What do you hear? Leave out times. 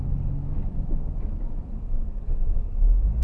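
Steady low rumble of a Mercedes-Benz O500RS 1836 coach underway, engine and road noise heard from inside the cabin.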